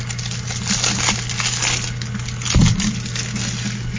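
Foil trading-card pack wrapper crinkling in gloved hands, then a single low thump a little under three seconds in.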